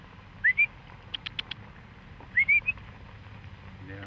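A person whistling a short phrase of rising notes, twice, with four quick sharp clicks in between.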